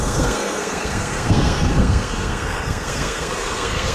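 Norwood Lumberlite ML26 portable bandsaw mill running steadily, its band blade sawing into an ash log as the head is pushed along.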